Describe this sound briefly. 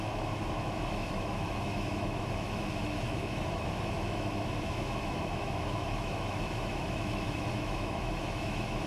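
Steady propeller and motor noise of the aircraft carrying the camera, heard on board.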